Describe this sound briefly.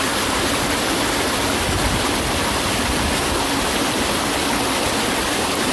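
Mountain stream and small waterfall spilling over granite rocks: a steady, loud rush of water.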